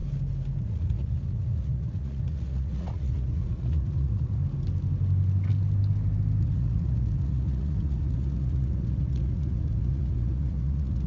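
Engine and road noise heard inside the cab of a 1991 Volkswagen truck camper driving on a wet road: a steady low rumble.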